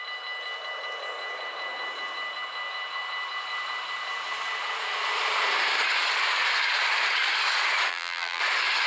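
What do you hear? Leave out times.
Level-crossing bells ringing steadily as the crossing closes.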